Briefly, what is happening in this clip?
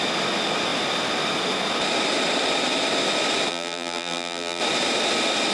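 F-35A fighter jets' F135 turbofan engines running on the ground: a steady rushing hiss with a high turbine whine.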